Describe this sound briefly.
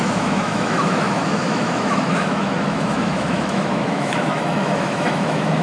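Steady low mechanical hum over a general haze of outdoor noise.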